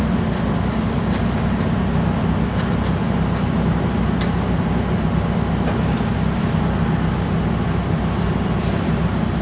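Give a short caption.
Many car engines idling together in a queue, a steady, unchanging low sound.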